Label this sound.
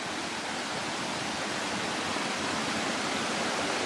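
running water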